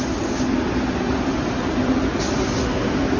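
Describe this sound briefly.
Gravity-feed paint spray gun spraying clear coat onto a sanded headlight lens: a steady rushing hiss over a constant hum.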